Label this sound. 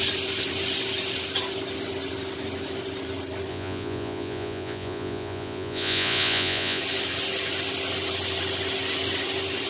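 frying food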